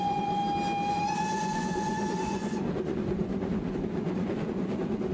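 Steam locomotive whistle blowing one long steady note that stops about three seconds in, over a steady low rumble from the locomotive that carries on after it.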